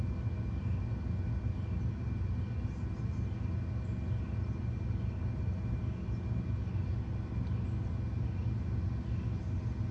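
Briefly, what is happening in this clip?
Car subwoofers playing a steady, deep 40 Hz test tone while the full-bridge amplifier's gain is being set.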